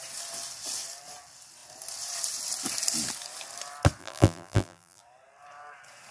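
A large plastic plant pot is tipped and turned upside down with dry potato haulm and soil rustling, then three sharp thumps about a third of a second apart as the base of the upturned pot is knocked to loosen the root ball.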